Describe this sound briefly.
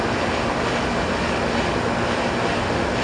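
Steady rushing outdoor background noise.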